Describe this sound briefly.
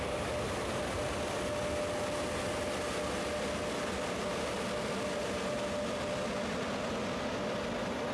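EP1M electric locomotive and its passenger coaches arriving and rolling past.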